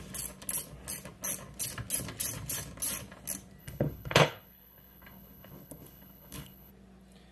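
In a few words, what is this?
ratchet wrench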